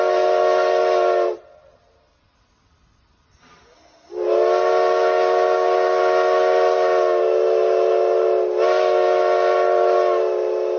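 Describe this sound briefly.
Steam locomotive whistle sounding a chord of several notes at once.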